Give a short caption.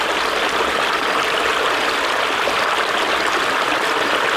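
Steady rush of a stream flowing over rocks, with a few sharp clicks.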